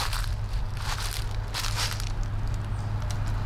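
Footsteps crunching through dry fallen leaves and pine needles, a few steps in the first two seconds, over a steady low rumble.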